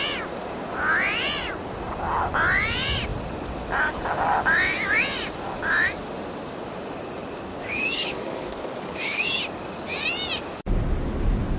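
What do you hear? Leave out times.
Armadillo squeaks: about a dozen short, high calls, each rising and falling quickly, over a steady high insect-like buzz.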